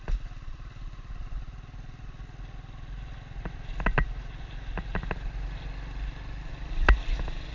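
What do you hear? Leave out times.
Motorbike engine running steadily at riding speed on a rough gravel dirt road.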